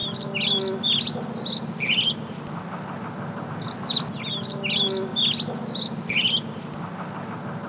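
A songbird singing two similar phrases of quick, mostly falling chirped notes, about four seconds apart, over a faint steady low hum.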